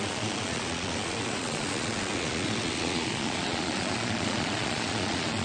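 Steady rush of a stream and its waterfalls, an even hiss of flowing water that holds at the same level throughout.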